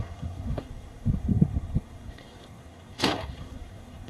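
A bowfishing bow shot once about three seconds in: a short, sharp snap of the string releasing the arrow. Before it, a few dull knocks on the boat.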